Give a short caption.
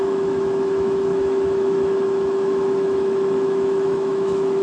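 A steady hum at a single clear pitch, holding level and unchanging throughout, with a faint hiss beneath it.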